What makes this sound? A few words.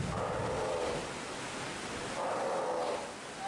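sea lion pup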